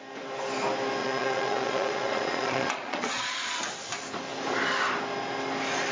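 Doosan MX2500 LST multi-axis lathe running its milling head and axes: a steady machine whine and hum, with several short rushing noises over it.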